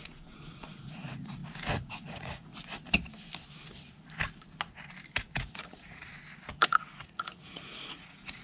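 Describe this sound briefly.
Carving knife shaving slices off a basswood block by hand: irregular scraping cuts with short, crisp crunches and clicks as the wood is roughed down.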